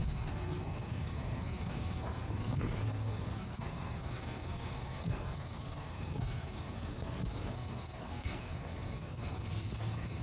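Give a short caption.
Steady high-pitched insect chorus, with irregular sharp knocks from a steel bar being driven into the soil around the base of a wooden fence post.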